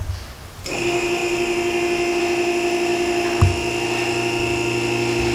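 A two-post car lift's electric hydraulic pump motor starts about a second in and runs with a steady hum as the lift raises a car, with a single clunk from the lift partway through.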